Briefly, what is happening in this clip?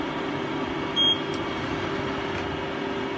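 Steady hum of a Hyundai KIA SKT 21 LMS CNC lathe running while its sub spindle traverses toward the main spindle.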